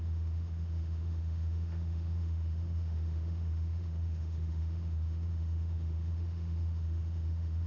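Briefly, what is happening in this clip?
A demolition derby car's engine idling steadily, heard from inside the stripped cabin.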